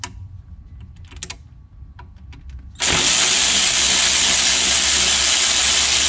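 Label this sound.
power tool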